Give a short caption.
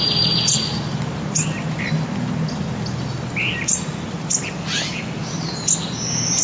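Birds chirping.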